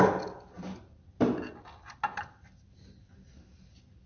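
Metal clanks and clinks of a wrench and a threaded bearing installer tool as a new cam bearing is pressed into a Harley Evolution engine's cam bore. There are two sharp clanks in the first second and a half, then a few lighter clinks.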